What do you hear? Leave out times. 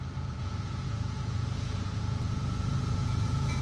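Union Pacific diesel locomotives leading an intermodal train as they approach and pass close by.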